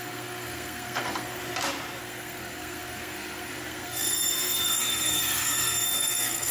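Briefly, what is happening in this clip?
Sliding table saw running steadily.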